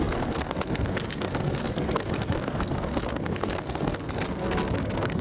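Hurricane wind and water spray lashing a Jeep: dense, irregular splashing and pelting, with heavy wind buffeting the microphone.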